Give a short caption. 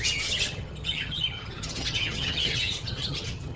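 A flock of budgerigars chattering and chirping in an aviary.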